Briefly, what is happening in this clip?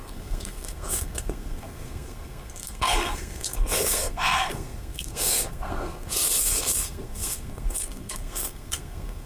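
A person eating noodles: chewing and slurping, with irregular short wet smacks and clicks.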